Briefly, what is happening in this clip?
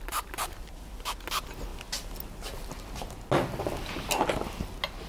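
Trigger spray bottle of grooming lotion pumped over and over onto a terrier's wiry coat, a quick irregular run of short hissing spritzes, wetting the coat before it is brushed.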